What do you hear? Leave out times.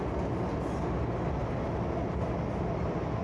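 MTR M-Train electric multiple unit running through a tunnel, heard from inside the car at the door: a steady, loud rumble of wheels and running gear.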